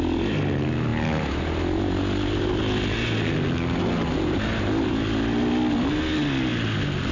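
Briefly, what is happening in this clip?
KTM two-stroke motocross engine revving hard, its pitch rising and falling over and over with the throttle and gear changes, so loud it overloads the microphone.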